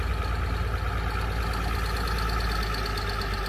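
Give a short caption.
Komatsu crawler bulldozer's diesel engine running steadily while working.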